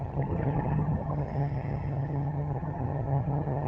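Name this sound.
scuba breathing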